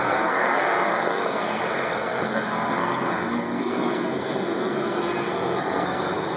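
A field of dirt-track race cars running at racing speed, many engines blending into a loud, steady din whose pitches rise and fall as cars pass.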